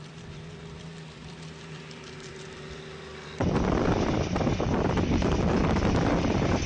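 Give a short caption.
Farm tractor engines running in a string of short clips.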